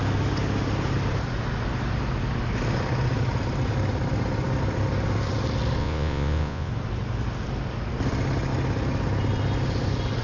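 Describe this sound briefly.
A car driving in traffic: steady engine hum and road noise, with passing swells of hiss.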